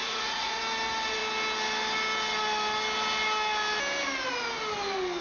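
Electric planer's motor running with a steady whine while planing the edge of a melamine shelf, then switched off about three and a half seconds in, its pitch falling steadily as it winds down.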